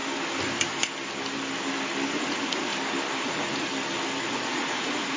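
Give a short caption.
Screwdriver driving small screws into a Snapper push mower's wheel bearing flange.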